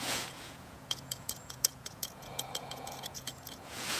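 Irregular run of about fifteen light, sharp clicks and taps over roughly three seconds from a small wooden-handled hand tool being handled, set between soft rustles of clothing.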